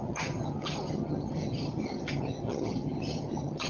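Mouth sounds of a person eating macaroni soup from a spoon: quiet chewing and wet lip smacks, with about five short soft clicks spread through.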